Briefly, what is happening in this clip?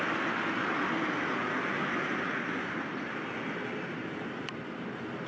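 Steady street traffic noise from a passing vehicle that fades gradually.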